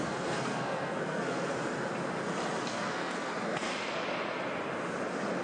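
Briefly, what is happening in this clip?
Steady rink noise during an ice hockey game: skates on ice and the hum of the arena. A few sharp knocks of sticks, puck or boards are heard.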